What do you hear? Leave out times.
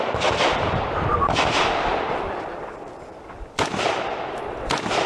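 Semi-automatic AR-style rifle firing single shots.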